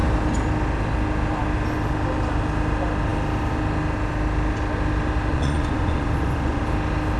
Berlin: Vermessungspunkt Friedelstraße / Maybachufer - Klangvermessung Kreuzkölln ::: 27.11.2013 ::: 13:35
27 November, ~14:00